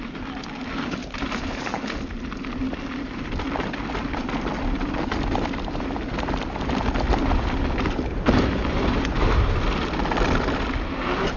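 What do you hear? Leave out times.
Mountain bike descending a dry dirt singletrack: tyres rolling over the dirt and the bike knocking and rattling over bumps, with wind buffeting the microphone.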